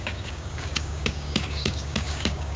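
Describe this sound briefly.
Wooden pestle pounding in a small clay mortar.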